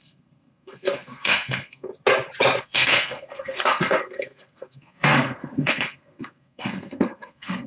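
A string of sharp knocks and clatters, about a dozen over some six seconds, from a metal card tin and card packaging being handled and set down.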